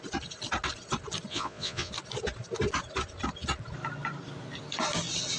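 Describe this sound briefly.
Light, irregular taps and clicks of small wooden pieces being handled and pressed into place by hand on a hard worktop.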